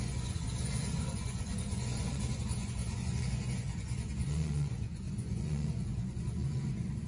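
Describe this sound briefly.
Turbocharged LS V8 in a Camaro idling steadily at around 800 rpm, still warming up after a cold start.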